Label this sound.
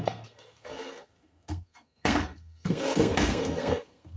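washing machine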